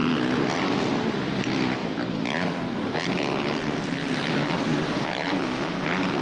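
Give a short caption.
Several motocross motorcycles racing on a dirt track, their engines revving up and down in wavering pitch.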